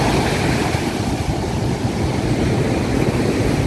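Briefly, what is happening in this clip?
Heavy cyclone-driven surf breaking and rushing over the shore as a steady roar, with wind rumbling on the microphone.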